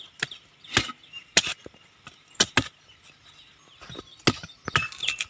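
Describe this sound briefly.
A machete chopping into the fibrous husk of palmyra palm fruits (ice apples) to cut their tops open: about a dozen sharp chops at an uneven pace.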